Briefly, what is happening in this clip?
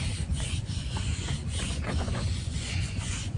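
A Lionsteel M2M knife's M390 steel blade shaving curls down a wooden stick to make a feather stick: faint, repeated scraping strokes of steel on wood.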